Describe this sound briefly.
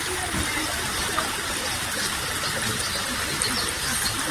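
Steady rush of water running through a lakeside drainage channel, even and unbroken.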